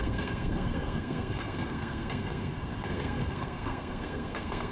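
Small vehicle riding along narrow-gauge railway track: a steady running rumble, with sharp wheel clicks over the rail joints at uneven intervals, about one a second.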